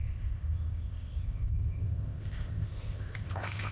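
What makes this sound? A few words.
fish splashing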